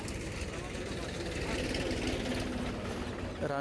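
A steady, low engine rumble.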